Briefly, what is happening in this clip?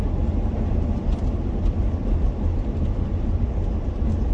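A van driving along, heard from inside: a steady, low road and engine rumble that holds even throughout.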